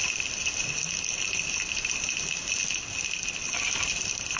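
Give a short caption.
A scuba diver breathing through a regulator underwater, picked up through the camera housing.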